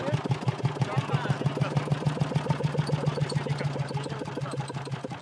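Single-cylinder hot-bulb engine of a 1921 Lanz Bulldog tractor running slowly, firing in an even beat of about seven strokes a second over a steady low hum.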